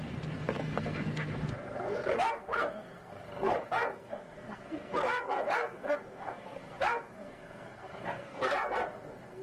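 Caucasian shepherd dog barking repeatedly, starting about two seconds in, in short volleys of one to three barks.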